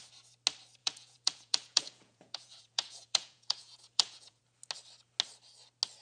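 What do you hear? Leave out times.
Chalk writing on a chalkboard: a long run of sharp taps and short scratches as the letters are struck and drawn, broken by a few short pauses, with a steady low hum beneath.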